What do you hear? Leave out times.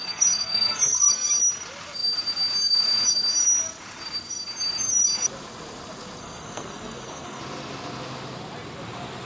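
City buses running and pulling out across a depot yard.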